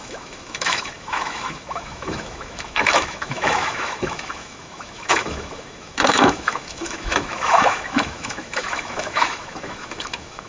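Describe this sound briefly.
Water lapping and sloshing against the hull of a small wooden outrigger fishing boat, coming and going in swells, with scattered knocks and thumps on the boat.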